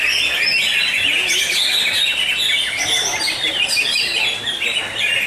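Cucak hijau (green leafbird) singing a rapid, continuous stream of chirps, trills and whistles, with other birds singing over it at the same time.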